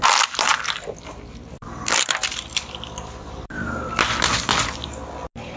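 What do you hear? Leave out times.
A car tyre rolling over and crushing brittle hard candy, plastic straws and cardboard candy boxes: a run of separate crunches, cracks and crackling of plastic and packaging.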